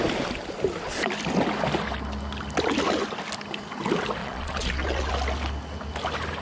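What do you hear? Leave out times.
Kayak paddle strokes dipping, splashing and dripping in the river.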